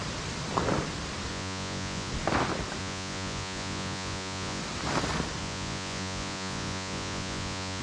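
Tent fabric and a groundsheet rustling three times as they are unpacked and spread out on gravel, over a steady rushing outdoor background noise.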